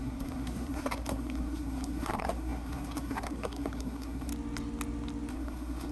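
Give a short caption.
Baby cottontail rabbit suckling formula from a rubber nipple on a syringe, making soft, irregular little clicks and smacks. A steady low hum runs underneath.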